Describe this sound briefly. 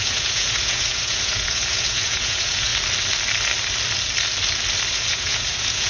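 Chicken pieces frying in oil in a cast-iron skillet: a steady sizzling hiss with a few small pops.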